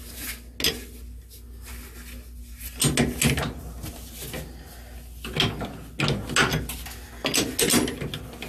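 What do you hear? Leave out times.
Irregular metallic clicks and clunks of hand tools on a lathe as a threading die is started by hand on a steel rod: a handle on the tailstock die holder and the chuck key being worked.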